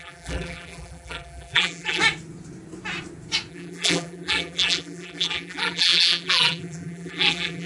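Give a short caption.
Zebra finches calling: a steady stream of short, sharp calls, with a handful of louder ones standing out.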